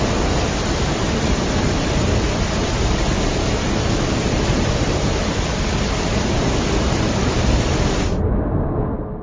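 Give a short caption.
A loud, steady rushing noise with no pitch or rhythm.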